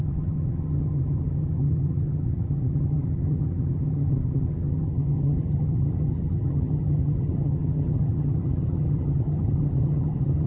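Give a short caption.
Steady low roar of a jet airliner's engines and rushing air, heard from inside the cabin during the climb after takeoff, with a faint steady whine above it.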